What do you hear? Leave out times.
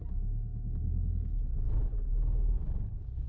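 Opel Astra G's 1.6-litre 16-valve four-cylinder petrol engine working hard under load, heard from inside the cabin as the car climbs a sandy track while short of power.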